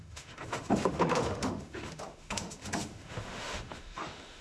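Irregular knocks, taps and scuffs on the wooden deck boards of a small boat as a freshly caught fish is unhooked and handled, with a louder cluster about a second in.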